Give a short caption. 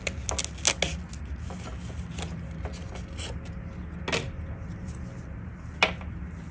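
Small objects being handled.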